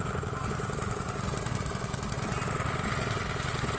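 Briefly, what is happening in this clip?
An engine idling steadily.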